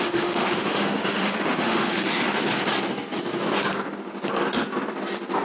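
Cloth duster rubbing across a chalkboard, wiping off chalk writing with steady scrubbing strokes that die down about two and a half seconds in.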